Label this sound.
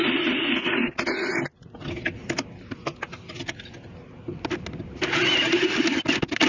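drill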